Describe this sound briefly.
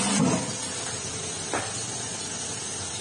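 Chopped carrots sizzling in oil in a steel pot.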